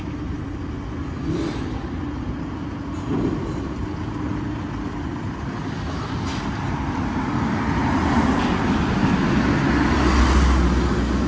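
Street traffic, with a vehicle passing close by: its sound builds through the second half and is loudest, with a low rumble, shortly before the end. A couple of faint knocks come early.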